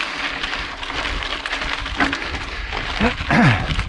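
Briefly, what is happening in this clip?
Mountain bike riding over a rough desert trail: tyres crunching and rattling over gravel and rock.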